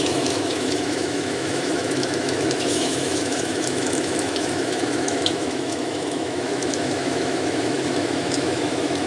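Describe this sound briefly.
Fish fillet pieces shallow-frying in hot oil in a pan: steady sizzling with many small crackles and pops.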